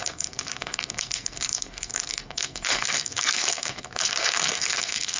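A Magic: The Gathering booster pack's foil wrapper crinkling and tearing as it is ripped open by hand: a run of short, irregular crackles.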